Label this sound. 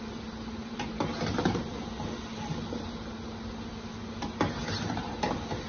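deep frying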